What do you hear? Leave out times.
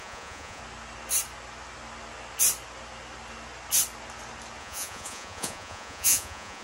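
Aerosol spray-paint can giving about seven short hissing bursts at irregular intervals, dabbing camouflage paint onto a rifle.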